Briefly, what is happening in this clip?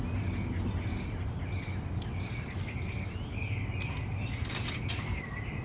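A raccoon shifting inside a wire-mesh live trap on dry leaves.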